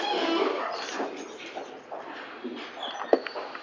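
Indistinct low voices in a large reverberant room, trailing off after about a second and a half into quiet room noise with a few light clicks and one sharp knock about three seconds in.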